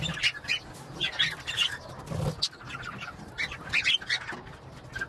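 A flock of budgerigars chattering in irregular bursts of short, high chirps.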